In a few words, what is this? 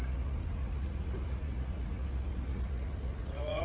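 vehicle engine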